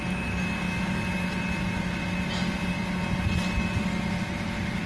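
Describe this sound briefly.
A car's engine runs with a steady hum at low speed.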